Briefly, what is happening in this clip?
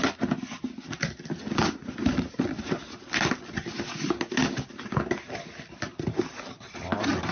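A cardboard shipping box being torn open by hand: tape and cardboard tearing and packaging crinkling.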